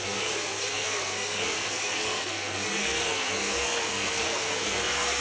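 Hand-held random orbital sander with a dust-extraction hose running steadily on wooden parquet: a motor whine that wavers slightly in pitch over a broad hiss of sanding and suction.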